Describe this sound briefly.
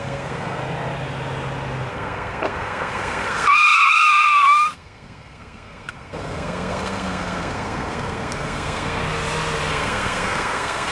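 Car engine running as the car accelerates.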